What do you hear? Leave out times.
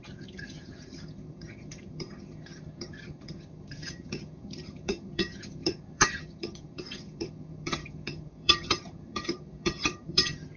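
A metal fork and spoon clinking and scraping on a ceramic plate and a plastic salsa tub, in scattered clicks and clatters.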